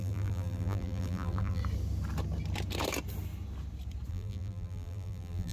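Small die-cast toy cars clicking and clattering against each other as a hand rummages through a box of them, with one louder scrape about halfway, over a steady low rumble.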